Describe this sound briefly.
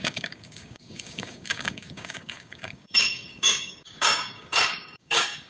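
Crinkling and rustling that thins out into scattered ticks.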